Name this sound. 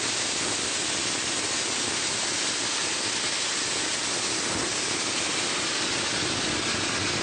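steam locomotive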